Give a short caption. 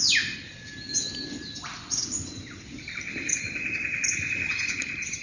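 Birds chirping and calling throughout, over frequent small clicks and taps as little plastic and metal pump attachments are handled and set down on a table.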